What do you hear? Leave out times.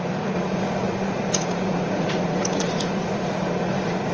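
Sliced cucumbers being hand-mixed with chili seasoning in a ceramic bowl.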